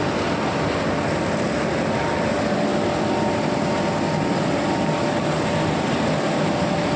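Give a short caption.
Soya-chunk plant machinery running: electric-motor-driven screw conveyors and a mixer give a steady, unbroken drone, a few steady hum tones over even noise.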